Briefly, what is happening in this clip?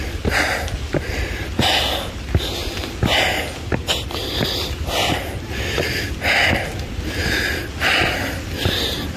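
A hiker panting hard while climbing steep steps, a quick steady rhythm of heavy breaths in and out, with light footfalls on the wooden steps.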